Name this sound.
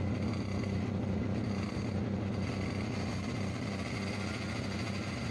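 motorcycle engine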